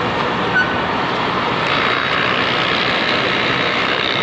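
Automatic web inspection and sheeting machine running: a steady mechanical noise, with one short high tone just under a second in.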